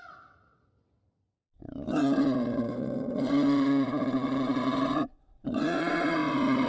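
A peacock's brief arching call, then two long, loud grunting calls from a wild boar, each lasting over three seconds with a short break between them.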